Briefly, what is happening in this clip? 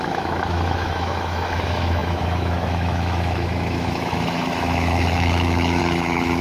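Light helicopter coming in to land.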